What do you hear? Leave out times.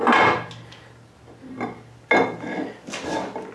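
Cast-iron cross slide of a South Bend 13-inch lathe being moved along the saddle's dovetail ways. It gives a few sudden metal-on-metal clanks and scrapes.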